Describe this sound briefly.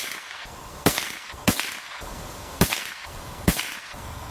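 A Tikka T1X bolt-action .22LR rifle firing CCI AR Tactical rounds.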